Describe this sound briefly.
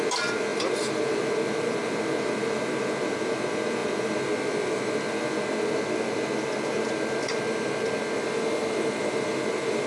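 Shop heater running with a steady roar. A few sharp clicks of tools being handled cut through it.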